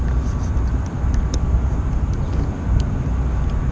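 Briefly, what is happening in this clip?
Wind buffeting a small action camera's microphone on open water: a steady, uneven low rumble.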